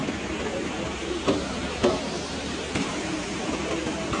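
Steady hiss of restaurant background noise, with a few sharp clicks, the clearest about a second and a half and two seconds in.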